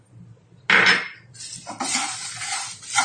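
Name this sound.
spatula stirring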